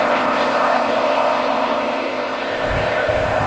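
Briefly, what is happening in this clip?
Race car engines at full throttle up a hill-climb course, one car after another. Each engine's pitch climbs through a gear.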